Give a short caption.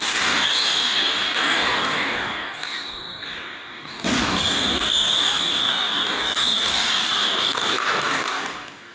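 Table tennis rallies: the celluloid ball knocked back and forth between bats and table, echoing in a large hall, with high squeaking tones through the play.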